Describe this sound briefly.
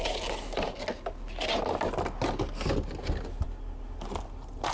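Stiff clear plastic packaging crinkling and crackling as it is handled and pried open, with many irregular sharp clicks and pops.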